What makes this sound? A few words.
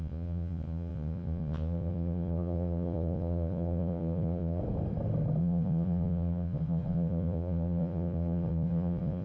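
drone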